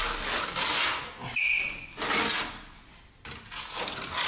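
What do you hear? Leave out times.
Mud knife scraping and smoothing wet fireplace mortar across a firebox floor in repeated strokes.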